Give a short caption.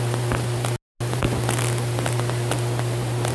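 A few faint, sharp clicks and taps over a steady low hum: finger taps and handling of a phone while it records its own screen.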